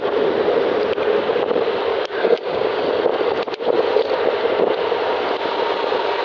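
Steady rush of wind and tyre noise picked up by a camera on a moving bicycle, with passing car traffic alongside and a few light clicks from the bike about a third and halfway through.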